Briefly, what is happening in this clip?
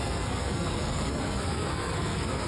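Flooded river rushing past in a fast, muddy torrent: a steady, unbroken rush of water.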